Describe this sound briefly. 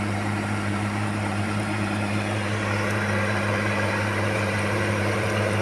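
Farm tractor diesel engine running steadily under load while ploughing.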